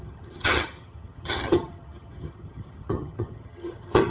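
A blue-and-white porcelain vase being turned by hand on a wooden shelf: a few short scrapes and knocks of its base against the wood.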